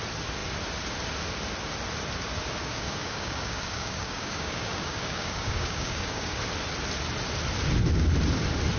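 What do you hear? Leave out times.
Heavy rain pouring steadily during a severe thunderstorm.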